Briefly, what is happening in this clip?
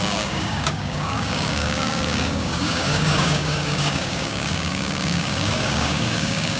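Several front-wheel-drive demolition derby cars running at once, their engines revving up and down as they drive and ram one another.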